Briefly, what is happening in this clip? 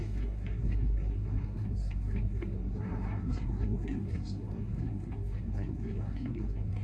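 A calico cat lapping water from a ceramic bowl, a quick run of small wet ticks.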